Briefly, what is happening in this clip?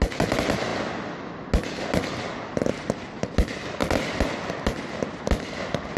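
Aerial fireworks going off.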